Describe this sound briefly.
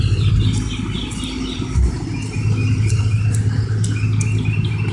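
Small birds chirping in runs of short, repeated high notes over a steady low hum.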